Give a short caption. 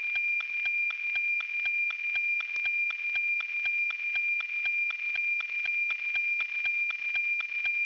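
NOAA 19 weather satellite's APT image signal, received and demodulated by a software-defined radio.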